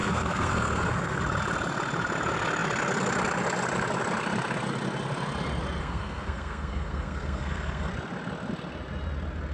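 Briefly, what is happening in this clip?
Class 37 diesel locomotive's English Electric V12 engine working hard as the train pulls away.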